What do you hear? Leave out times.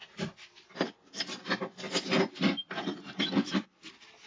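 Steel bar stock being pulled from a storage rack and laid on a wooden workbench: metal bars scraping and sliding against one another.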